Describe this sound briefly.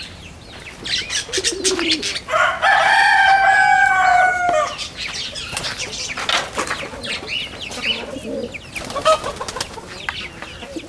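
Pigeons cooing in short, low bouts.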